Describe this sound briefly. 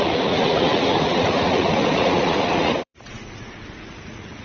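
Stream water rushing over rocks, a loud steady rush.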